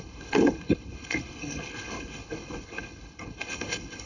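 A single sharp click about half a second in, followed by faint rubbing and light handling noises from gloved hands working among hoses and connectors in a car's engine bay.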